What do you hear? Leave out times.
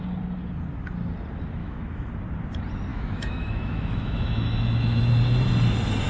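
Electric RC trucks' brushless motors whining as they speed along, several times over, each whine rising and falling in pitch as a truck accelerates and passes, over a low steady rumble.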